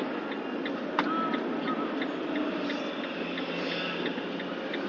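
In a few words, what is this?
turn signal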